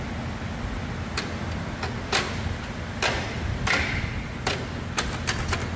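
A steady low hum with about eight sharp, irregular knocks and clicks on top, the loudest ones about two to three and a half seconds in.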